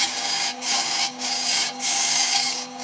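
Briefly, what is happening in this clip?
Wood lathe running with a steady motor hum while a hand-held turning tool cuts a spinning wooden blank, a rough, irregular scraping as shavings tear off.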